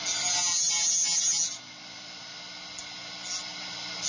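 Motor-driven grinding wheel of a carbide blade sharpener, with the carbide teeth of a Diablo oscillating multi-tool blade pressed into it: a loud, high grinding hiss for about a second and a half, then the motor runs on alone with a steady, quieter hum and a faint click.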